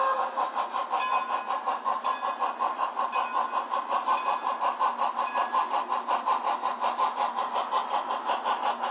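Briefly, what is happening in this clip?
On30 model steam locomotive's sound decoder chuffing in a fast, even beat through a small speaker.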